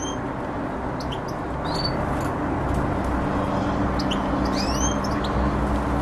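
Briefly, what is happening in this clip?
Aviary finches chirping.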